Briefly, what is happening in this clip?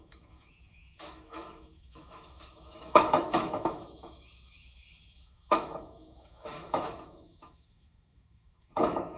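Ribbed steel carport roof panel being shifted on the metal frame, giving a series of sharp clanks and rattles.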